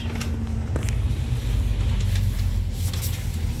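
Bus engine and road rumble heard from inside the passenger cabin, a steady low drone, with a single click about a second in.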